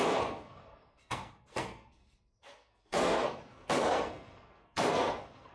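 AR-15 rifle fired about six times at uneven intervals, each sharp shot trailing off in an echo, two of them quicker and quieter than the rest.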